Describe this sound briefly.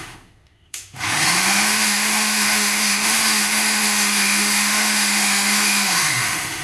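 Electric mixer grinder (mixie) grinding soaked whole green moong dal into a thick batter in pulses.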